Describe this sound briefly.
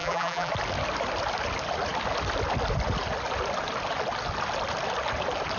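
Shallow stream babbling steadily over mossy stones and through small riffles.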